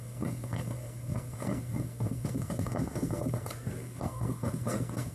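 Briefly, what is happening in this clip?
Close hand work on a small speaker: irregular light scratching, tapping and clicking, over a steady low hum.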